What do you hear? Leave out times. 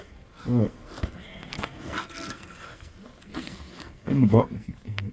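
A cardboard box being opened and a shiny plastic anti-static bag crinkling as it is handled.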